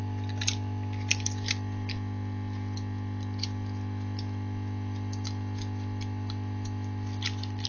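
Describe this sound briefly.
Clicks and crinkles of a roll of double-sided adhesive tape being handled in its plastic bag and pressed onto a plastic e-reader bezel.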